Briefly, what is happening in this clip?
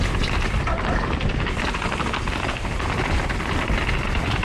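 Wind buffeting the microphone and tyres rattling and clattering over rock as a mountain bike descends a rocky trail section.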